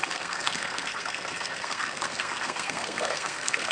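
Water trickling steadily into a koi pond, a continuous run of small splashes and drips.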